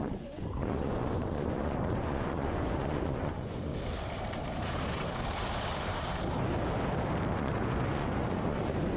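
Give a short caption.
Wind rushing over the microphone of a body-mounted camera as a skier runs downhill, mixed with the hiss and scrape of skis over groomed snow.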